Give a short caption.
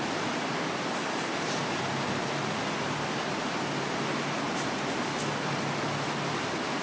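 Steady rushing of the Niagara River's whitewater rapids, an even noise with no rise or fall.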